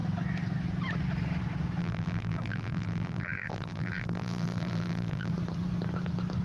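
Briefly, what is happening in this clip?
Grey francolin giving short, faint calls.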